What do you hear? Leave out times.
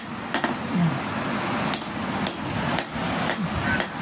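Hand hammer forging a red-hot steel blade cut from a plough disc on an anvil.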